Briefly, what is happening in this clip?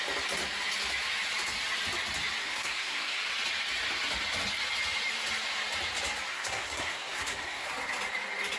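Model train running on a layout: a model diesel locomotive and its wagons rolling along the track, wheels clicking over the rail joints over a steady motor hum and a faint whine.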